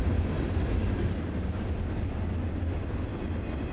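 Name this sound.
freight train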